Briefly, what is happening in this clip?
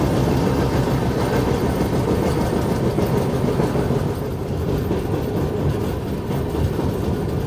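Passenger train running at speed, heard from an open coach doorway: a loud, steady rumble of the wheels on the rails.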